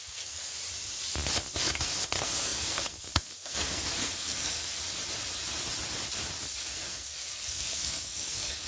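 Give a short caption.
Handheld plasma cutter torch cutting through metal.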